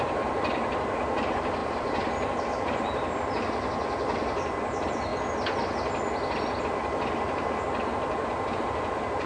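Class 33 diesel-electric locomotive approaching, its Sulzer eight-cylinder engine running steadily with a thin steady whine. Light sharp clicks come and go over the top.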